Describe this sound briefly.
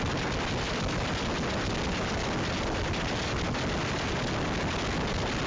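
Loud, steady rush of wind buffeting the microphone held out the side of the moving Lodaya passenger train, over the train's running noise.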